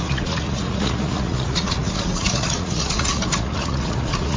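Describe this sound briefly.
Commercial kitchen working noise: a steady low hum.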